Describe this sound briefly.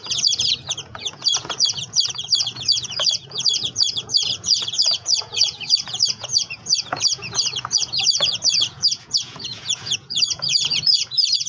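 Baby chick peeping.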